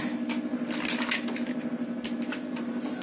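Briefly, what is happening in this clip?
Light clicks and rattles of small plastic toy animals being handled on a tiled floor.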